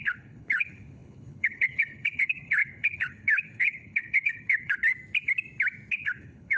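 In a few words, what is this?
bulbul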